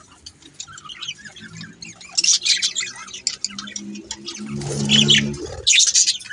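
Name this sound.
budgie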